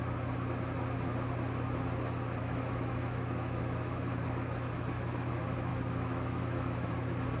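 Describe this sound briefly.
Steady, unchanging low hum with a faint hiss underneath: background machine or electrical hum.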